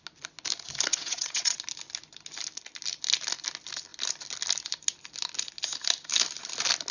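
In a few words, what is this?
foil wrapper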